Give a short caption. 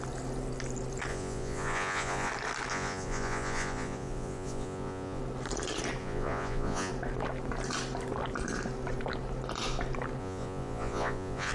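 Ice cubes clinking in a cup of freshly poured soda as it is lifted and drunk from close to the microphone, with sips and gulps.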